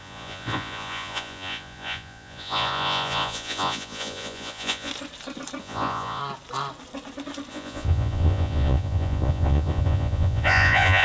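Chickens calling: two short calls, then a loud rooster crow about ten and a half seconds in that trails off falling in pitch. A low rumble runs under the later part.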